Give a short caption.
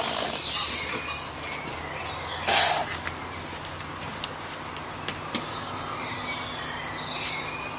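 Birds chirping, with scattered knocks, creaks and rustles as a log is wheeled over leaf litter and twigs on a two-wheeled log trolley.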